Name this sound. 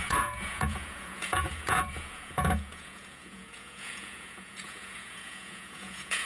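hockey puck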